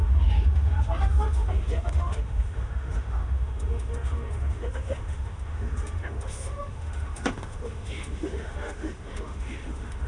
Wyspa Młyńska, Bydgoszcz, Poland - (837a BI) Soundwalk in the evening
A Sunday evening soundwalk through the island: some fountain sounds, teenagers partying etc...
Recorded with Sennheiser Ambeo binaural headset on an Iphone.
województwo kujawsko-pomorskie, Polska